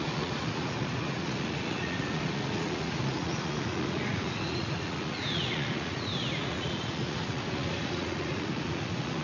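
Steady outdoor background noise, an even hiss and rumble, with two short high calls that slide downward in pitch a little over five and six seconds in.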